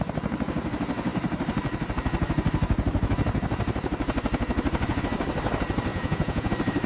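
Helicopter rotors turning close by, a fast, even chop of many beats a second under a faint steady turbine whine.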